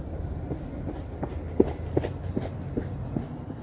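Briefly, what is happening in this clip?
Footsteps of a runner on a woodland dirt path.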